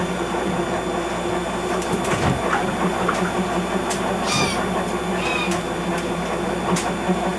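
Steady low drone of a motor yacht's engines under way, with a few brief high squeaks near the middle.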